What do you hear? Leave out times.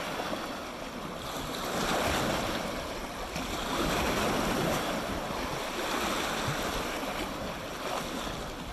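Small waves washing on a shoreline.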